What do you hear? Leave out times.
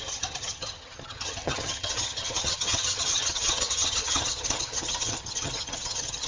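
Wire whisk stirring a thick pea-flour and beet paste in a stainless steel saucepan, rapid wet scraping against the pan sides and bottom.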